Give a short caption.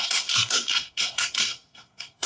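Contact points of a homemade fish-shocker inverter being scraped clean by hand.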